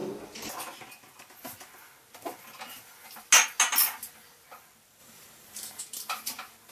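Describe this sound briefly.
Scattered small metal clinks, clicks and taps as a light fixture's metal mounting bracket and its screws are handled and adjusted.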